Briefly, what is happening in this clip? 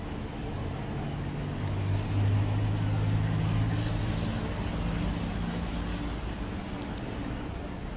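Street traffic noise.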